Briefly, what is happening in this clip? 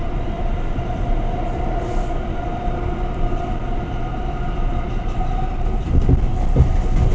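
Interior of an R179 subway car running between stations: a continuous rumble of wheels on rail under a steady, slowly shifting whine, with occasional knocks from the track.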